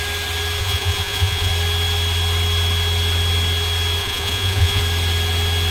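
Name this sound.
drill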